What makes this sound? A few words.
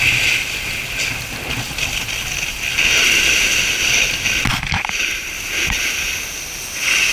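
skis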